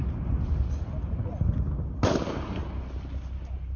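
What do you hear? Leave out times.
Three loud gunshots in a firefight.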